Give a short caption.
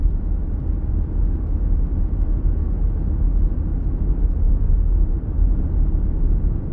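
Steady low rumble of a car driving in the rain, heard from inside the cabin: tyre and road noise on wet pavement, even throughout with no distinct events.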